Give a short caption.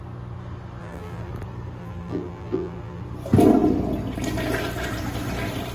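A steady low hum.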